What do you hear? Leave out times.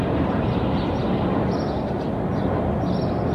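An airplane passing overhead.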